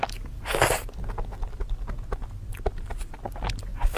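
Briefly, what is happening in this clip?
Close-up eating sounds of a person chewing soft cream puffs: many small wet clicks and smacks from the mouth.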